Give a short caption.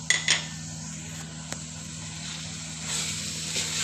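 Steel ladle stirring minced meat frying in oil in a steel pot.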